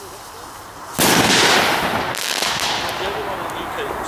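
Cosmic Black Gemini firework rocket bursting overhead: one loud bang about a second in that echoes away, then a quick run of sharp cracks around two and a half seconds, with a few faint pops trailing after.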